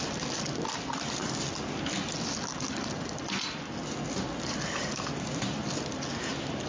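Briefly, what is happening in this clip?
Clear plastic gloves crinkle as hands pull apart a cooked sheep's head, with wet squelching of meat and many sharp crackles and clicks.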